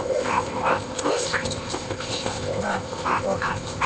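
A Boxer dog panting in quick breaths, about three a second, and whining in short rising cries while held back on a leash, worked up before being sent on a bite.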